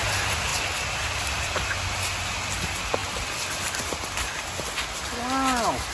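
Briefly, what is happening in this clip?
Footsteps of several people walking and rustling through dry fallen leaves on a forest trail.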